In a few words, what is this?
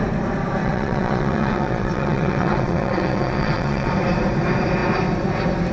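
engine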